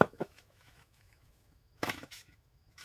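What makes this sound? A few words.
knocks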